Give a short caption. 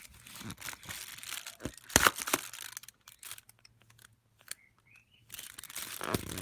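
Fingers picking and scratching at the cardboard doors of an advent calendar, with crinkling and tearing of the card, in two spells with a quieter gap between.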